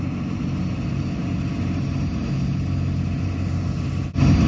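Rigid inflatable boat's engine running steadily while under way, a low drone. It drops out briefly about four seconds in and comes back louder.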